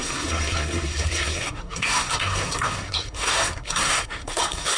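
Steel spoon scraping and stirring tamarind pulp against a wire-mesh strainer over a steel bowl, pressing the juice through. The scraping strokes are irregular and grow sharper and more frequent from about one and a half seconds in.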